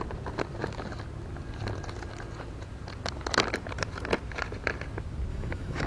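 Plastic crinkling and rustling with small clicks, as a soft-plastic lure packet is handled and a new soft plastic is taken out to rig on a jig head. The rustles come in uneven bursts and are busiest a little past halfway.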